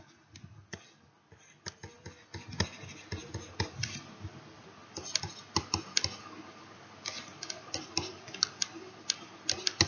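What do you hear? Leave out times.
Keys being pressed in quick, irregular runs of sharp clicks.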